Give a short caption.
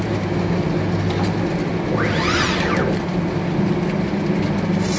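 Wave soldering machine running, its motors giving a steady hum under the rattle of the finger-chain conveyor.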